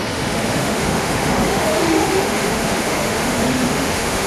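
Muddy floodwater rushing through a street as a steady, loud wash of noise, with faint voices under it about halfway through.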